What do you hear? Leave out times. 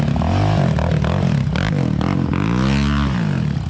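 ATV engine revving in blips over a running engine.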